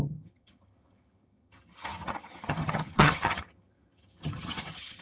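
A metal block set down with a short thud on a wooden workbench, then a large sheet of paper rustling and crackling as it is spread out flat on the bench.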